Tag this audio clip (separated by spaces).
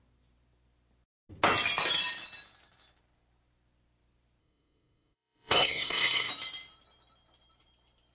smash glass shatter break